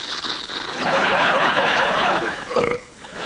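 A long, loud slurping suck through a drinking straw as a pint bottle of milk is drained in one go, building to its loudest about halfway through and ending just before the last second. Studio audience laughter mixes in.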